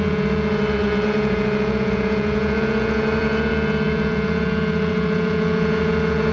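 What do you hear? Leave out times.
Multicopter's electric motors and propellers whining steadily while it hovers, close to the onboard camera, with a stack of steady tones that wander slightly in pitch.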